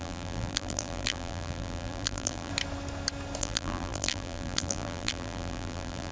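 About a dozen light, irregular clicks at a computer, some in quick pairs, over a steady low electrical hum.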